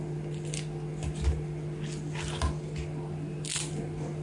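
Crisp, flaky fried puris crackling and rustling against each other as they are picked up and handled on a plate, in about four short bursts, the loudest near the end. A steady low hum runs underneath.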